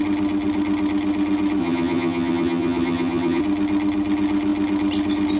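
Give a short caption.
Baby chicks peeping.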